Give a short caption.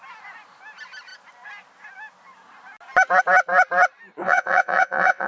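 Snow geese calling.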